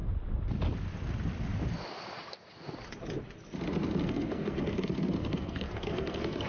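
Wind buffeting the microphone and sea water rushing past the hull of a sailboat moving fast under sail in rough water, louder from about three and a half seconds in.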